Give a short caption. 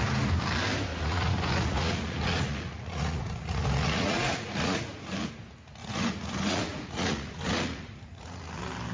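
Monster truck's engine running hard under throttle, revving up and down.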